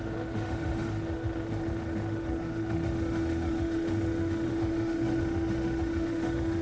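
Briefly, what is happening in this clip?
Clipper carpet extractor running as it is pushed over carpet: a steady motor drone with one strong humming tone.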